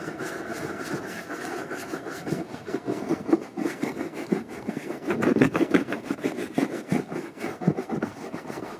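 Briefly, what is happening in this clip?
Small bristle brush scrubbing leather lotion into a black Horween Chromexcel leather boot in quick back-and-forth strokes.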